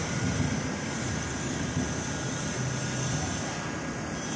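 DSP pellet extruder running steadily: a constant machine drone with a steady high hiss.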